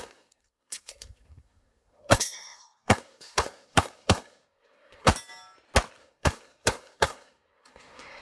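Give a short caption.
Rapid pistol fire in a practical shooting stage, shots mostly in quick pairs.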